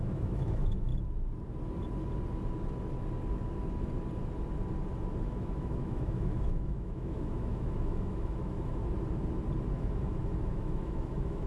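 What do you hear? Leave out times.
Manual-transmission car driving along a road, heard from inside the cabin: a steady rumble of engine and tyre noise with a faint whine.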